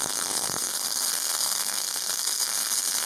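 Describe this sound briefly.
MIG/MAG welding arc in short-circuit transfer on 0.8 mm steel sheet: a loud, steady crackling hiss.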